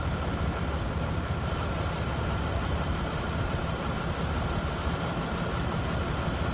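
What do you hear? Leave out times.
Pickup truck engine idling steadily.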